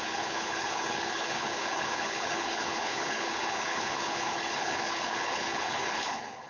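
Unix hair dryer switched on with a click and running steadily: a rush of air with a low steady hum under it. About six seconds in it clicks off and spins down over about a second.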